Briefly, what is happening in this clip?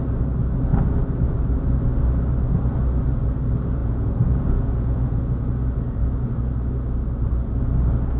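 Steady low rumble of a motor vehicle running: a low engine hum with road noise.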